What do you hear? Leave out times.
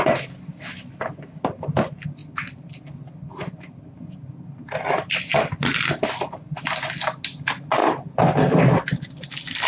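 Plastic wrapping being torn and crinkled as a sealed box of hockey trading cards is unwrapped and opened.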